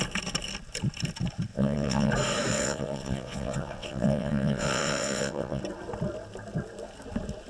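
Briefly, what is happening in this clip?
Scuba diver breathing through a regulator underwater: a short hissing inhale.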